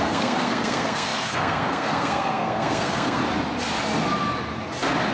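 Featherweight combat robots clashing in an arena: a steady loud din broken by several sharp bangs of robots hitting each other or their weapons striking, the loudest bang about four and a half seconds in.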